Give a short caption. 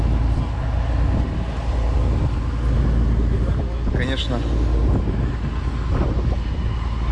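Tour boat's engine running steadily under way, a continuous low drone.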